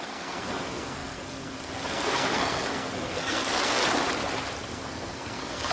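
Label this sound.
water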